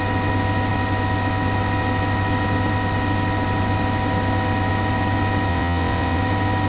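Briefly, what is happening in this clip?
A steady machine drone: a low hum with several constant higher tones over it, unchanging throughout.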